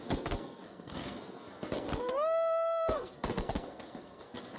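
Fireworks and firecrackers going off: many sharp bangs and cracks. About two seconds in comes one long held note, louder than the bangs, that rises at its start and drops away at its end.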